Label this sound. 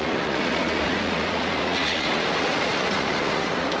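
rushing noise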